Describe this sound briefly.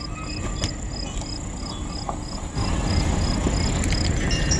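Meadow insects chirping.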